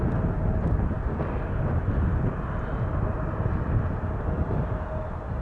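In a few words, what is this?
jet engine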